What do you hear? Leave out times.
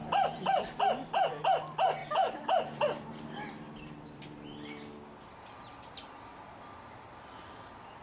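Laughing kookaburra giving its laughing call.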